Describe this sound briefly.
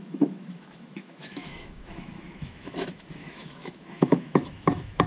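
Thick cake batter being stirred by hand in a stainless steel mixing bowl, the utensil knocking against the bowl's side.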